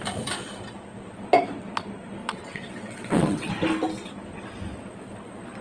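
A woman drinking water from a steel tumbler, with sharp clicks about a second and a half and two seconds in and a louder run of gulps about three and a half seconds in. She is drinking to stop a bout of hiccups.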